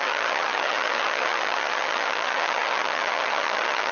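Steady rushing of a shallow river flowing over rocks and riffles.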